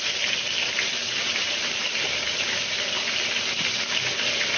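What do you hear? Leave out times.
Long strips of eggplant shallow-frying in hot oil in a stainless steel pan, sizzling steadily.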